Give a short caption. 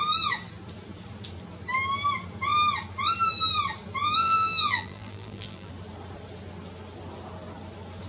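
Predator caller sounding a string of high, rising-and-falling yelping calls in three runs with short pauses.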